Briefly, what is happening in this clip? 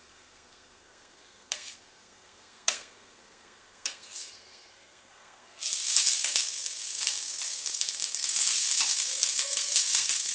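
A few faint clicks.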